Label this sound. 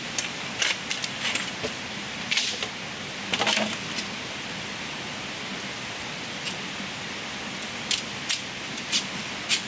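clicks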